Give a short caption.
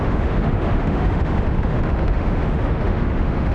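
J-2X liquid-hydrogen/liquid-oxygen rocket engine in a static test firing: a steady, unbroken rumbling noise, heaviest in the low end, with no change in level.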